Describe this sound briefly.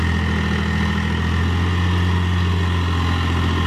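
Mahindra 3525 tractor's three-cylinder diesel engine running steadily under load while it drags a box blade through dirt.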